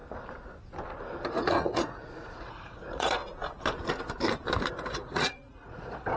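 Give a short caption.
Metal clinking and clanking as a gloved hand shifts a wire rack and loose metal pieces on a wooden shelf.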